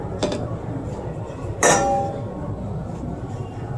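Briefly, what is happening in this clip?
Rolling pin knocking against the rolling surface while stuffed paratha dough is rolled out: five short, sharp knocks with a slight ring.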